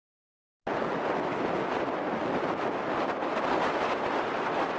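Strong wind rushing and buffeting over the camera microphone, starting abruptly about a second in and then running on as a steady noise.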